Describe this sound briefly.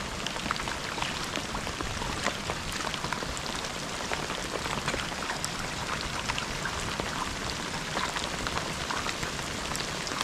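Steady rain falling, with many small individual drop hits heard through it.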